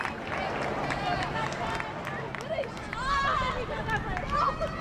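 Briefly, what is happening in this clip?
Overlapping shouts and calls from players and spectators at a soccer match, no single clear speaker, over crowd chatter.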